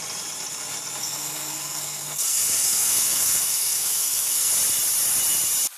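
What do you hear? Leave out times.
Table saw ripping a coconut-wood board.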